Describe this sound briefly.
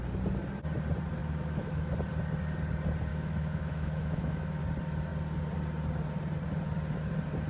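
Motorised outrigger boat (bangka) underway: its engine drones steadily under a rush of water and wind on the microphone.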